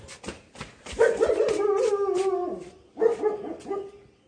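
A dog giving two long, wavering cries, the first about a second and a half long and the loudest, the second shorter. Light knocks and rustles of bedding being handled come before them.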